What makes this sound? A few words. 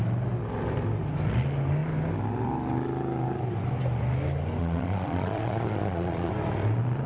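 race truck siren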